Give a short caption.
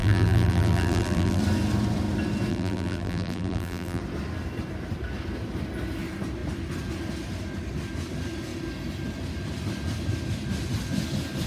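Grade-crossing bell ringing steadily as a CN freight train led by a GE ES44AC diesel locomotive approaches.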